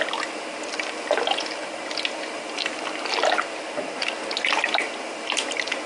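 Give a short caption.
A spoon stirring rice cooking in milk in a stainless-steel pot.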